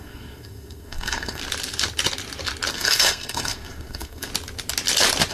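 Plastic wrapper of a hockey card pack being crinkled and torn open, with two sharp rips, one about two and a half seconds in and one about four and a half seconds in.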